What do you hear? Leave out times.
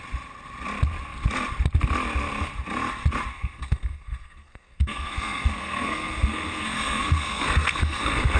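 Dirt bike engines revving and running under load, with uneven thumps and low rumble on the camera's microphone.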